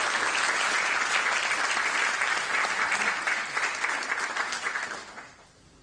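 Audience applauding; the clapping starts suddenly and dies away about five and a half seconds in.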